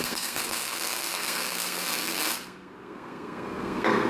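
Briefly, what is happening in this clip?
MIG welder tacking a steel gusset onto a roll cage tube: two bursts of arc crackle with sudden starts and stops.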